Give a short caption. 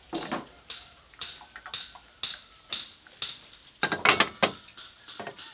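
Glass jars and metal lids clinking and knocking, with a ladle scraping in a metal pot as the jars are filled with rose hip puree.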